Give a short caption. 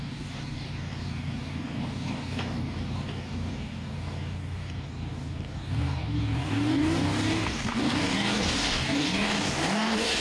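Formula Offroad competition car engine idling with short throttle blips.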